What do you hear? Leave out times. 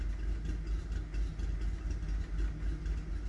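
Car engine idling, heavy in the low end with an even pulsing rhythm.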